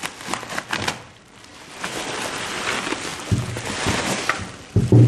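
Bubble wrap crinkling and crackling as it is pulled off a Rotax 582 exhaust rear silencer, with sharp pops early on. Then the hollow silencer knocks down onto a wooden workbench twice, the second knock the loudest.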